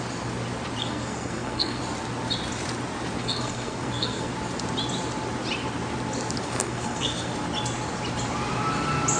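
Fledgling downy woodpecker begging calls: a faint string of short, high chirps, about one or two a second.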